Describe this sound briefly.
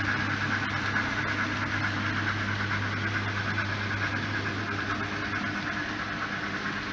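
Model Southern Pacific GS-4 steam locomotive No. 4456 running steadily with its train: an even mechanical running sound from its sound decoder and its wheels on the track, over a low hum.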